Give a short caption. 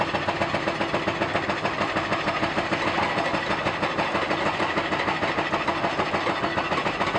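Demolition excavators breaking up a concrete bridge.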